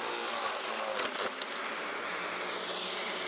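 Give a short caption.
Electric garden shredder's motor running steadily.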